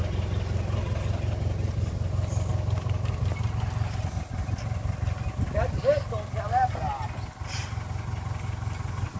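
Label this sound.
truck engine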